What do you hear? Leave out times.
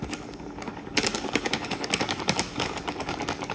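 Plastic flour packet crinkling in quick, rapid crackles as it is shaken and tipped to pour flour into a glass bowl.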